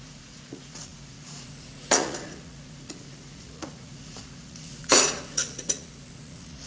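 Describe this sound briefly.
China coffee cups and saucers clinking as they are set down on a wooden table.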